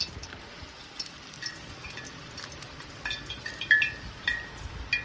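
Light metallic clinks: about ten short ringing pings at irregular intervals, coming more often and louder over the last two seconds.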